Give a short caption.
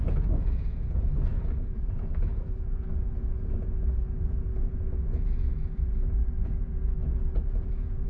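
Interior of a moving double-decker bus: a steady low engine and road rumble with a constant hum, while the bus body and fittings rattle and creak in frequent short clicks and knocks.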